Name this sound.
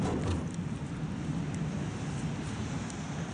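vehicle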